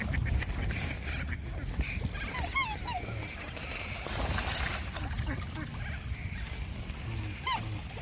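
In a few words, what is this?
goose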